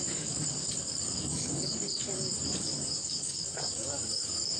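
Crickets chirping in a steady, high, rapid pulsing chorus, with faint low voices and a few light clicks underneath.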